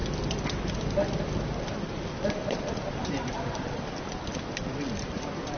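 Wood fire crackling in a metal fire pit: scattered sharp pops and snaps over a low steady background, with one louder pop about two and a half seconds in.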